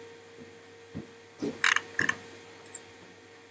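A few short, sharp computer mouse clicks, a cluster a little before halfway and two more near the end, over a faint steady hum.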